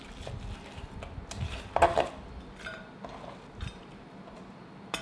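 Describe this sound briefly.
Crispy roast pork belly skin crunching and crackling as it is cut with a knife on a wooden board and torn apart by hand.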